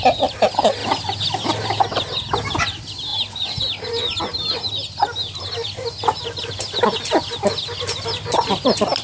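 Village chickens: chicks peeping constantly in quick, high, falling cheeps, with hens clucking low among them. Near the end come a few sharp taps as beaks peck at a small dish.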